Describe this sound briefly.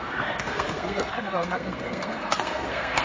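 Badminton rally.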